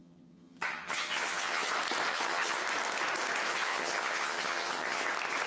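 The final chord of a harp duet rings and dies away. About a second in, an audience starts applauding and keeps on steadily.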